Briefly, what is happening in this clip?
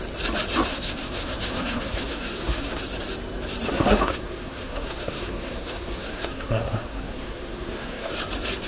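A wipe damp with rubbing alcohol scrubbed back and forth over the plastic housing of a Bissell Powerforce Bagless vacuum cleaner to rub out scratches: a soft, scratchy rubbing that comes in long spells.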